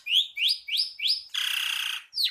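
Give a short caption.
Pastel yellow lovebird calling.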